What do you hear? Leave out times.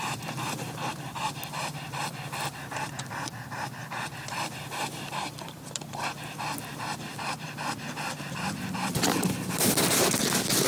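Dogs panting hard, worn out from chasing the RC plane: fast, faint breaths.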